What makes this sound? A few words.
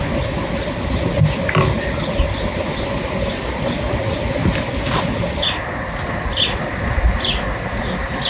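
bird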